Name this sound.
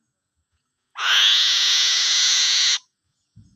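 eagle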